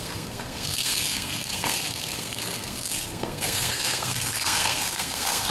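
Bubble wrap and plastic packaging crinkling and rustling in short bursts as a wrapped item is pulled out of a cardboard box, with a few small clicks.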